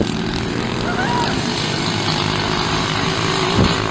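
Engines of several small motocross bikes running around the dirt track, a steady drone made of several overlapping pitches. A brief knock near the end.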